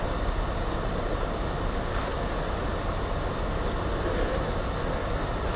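Steady background hiss with a faint low hum underneath. It stays level throughout, with no distinct events.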